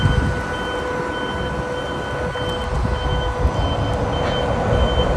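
Warning beeper of a mobile train-washing machine giving a short high beep about every half second, over the steady hum of its running machinery and a low rumble.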